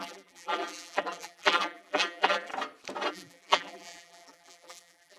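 Metal fork scraping and prodding at food on a parchment-lined baking tray: short rasping scrapes about two a second, growing fainter after about four seconds.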